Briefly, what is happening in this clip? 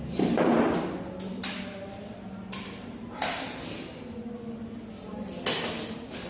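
Coloured craft sticks being handled and laid into a woven chain on a tiled floor.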